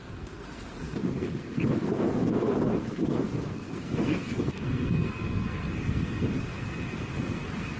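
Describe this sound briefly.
Outdoor ambience with gusts of wind rumbling on the microphone.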